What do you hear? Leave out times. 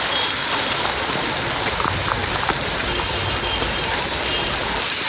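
Heavy monsoon rain pouring down steadily, an even hiss of rain falling on the street and the surfaces around.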